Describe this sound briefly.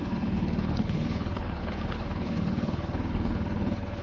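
Boat's outboard motor running steadily at trolling speed, a low even engine hum.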